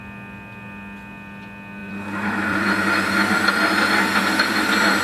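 Bernardo Profi 400 V bench lathe running, a steady whine from its motor and change-gear train. About two seconds in the speed is turned up, and the running grows louder and rises in pitch. The gears, refitted with nylon-insert lock nuts, run quietly and smoothly.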